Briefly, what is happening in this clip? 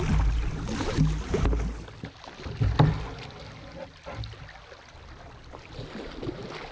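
Kayak paddling on a flowing river: paddle blades dipping and splashing with water rushing past the hull, mixed with wind noise on the microphone.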